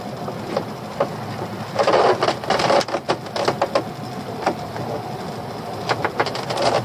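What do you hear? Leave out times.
Lobster pot rope being hauled by hand over the side of a small open boat: irregular knocks and clicks.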